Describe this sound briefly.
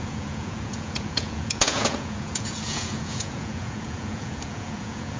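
A steady low shop hum.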